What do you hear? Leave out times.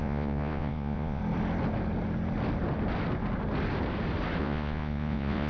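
CFMOTO CForce 625 ATV's single-cylinder engine running hard under way.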